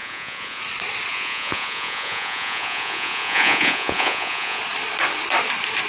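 Sharp clicks and light taps from tools and small parts being handled on a repair bench: two single clicks, then a quick cluster about three and a half seconds in, and the two loudest clicks close together near the end, over a steady faint hiss.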